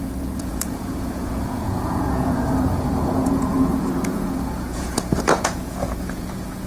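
Small plastic toy parts clicking and rubbing as a Transformers action figure is handled and its gun clip is worked off a ball joint: scattered sharp clicks, the loudest about two thirds through and a small cluster near the end, over a faint steady hum.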